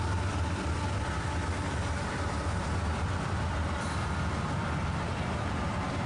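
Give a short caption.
GE diesel-electric freight locomotives passing close by under power.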